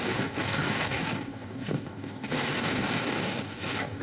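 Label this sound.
wood shavings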